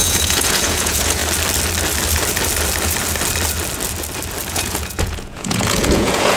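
Plastic cereal bag liner crinkling as it is handled and pulled open. The crinkling runs on continuously for about five seconds, breaks off briefly, then starts again near the end.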